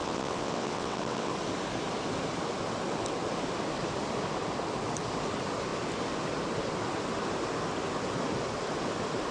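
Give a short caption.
Shallow, fast-flowing stream rushing steadily over stones in a riffle.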